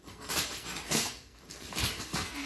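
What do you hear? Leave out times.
Scissors cutting and scraping through packing tape along the top of a cardboard box, in uneven strokes.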